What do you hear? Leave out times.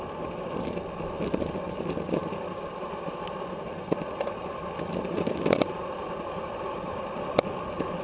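Wind rushing over the microphone of a camera mounted on a road bike at racing speed, mixed with tyre and road noise and scattered sharp knocks and rattles from the bike and mount over the road surface.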